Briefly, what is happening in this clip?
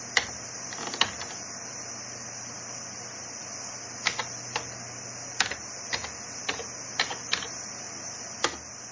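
Computer keyboard being typed on slowly, single key clicks at an uneven pace, over a steady background hum.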